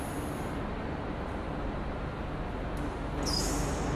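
Steady low rumble of a vehicle running, with a bright swish near the end.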